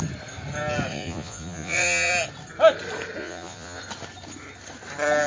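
Sheep in a flock of ewes and lambs bleating, about four separate calls, the longest and loudest about two seconds in and a short high one just after it.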